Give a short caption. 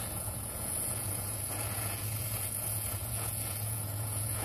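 Brazing torch flame running steadily, with a low rumble and hiss, as a copper refrigerant line is brazed onto a compressor stub.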